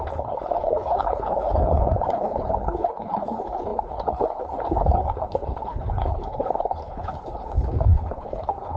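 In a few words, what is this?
underwater ambience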